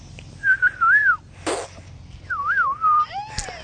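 A person whistling a wavering tune in two short phrases, then a lower falling note. A brief loud rush of noise comes between the phrases.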